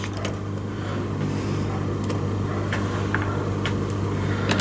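A few scattered light clicks and taps as a precision screwdriver and small parts are handled on a laptop's display panel, over a steady low hum.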